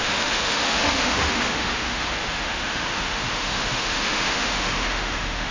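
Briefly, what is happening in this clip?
Steady rain hiss, with car tyres swishing past on the wet road every so often.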